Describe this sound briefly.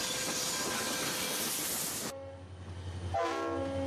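Edited run of train sound clips with abrupt cuts between them. It opens with a locomotive working hard.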